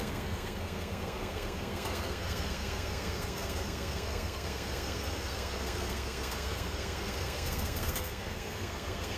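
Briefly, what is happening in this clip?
A vehicle travelling along a road: a steady, loud low rumble of engine, road and wind noise that hardly changes throughout.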